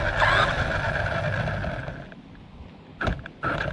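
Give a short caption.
Radio-controlled car's motor whining as it drives.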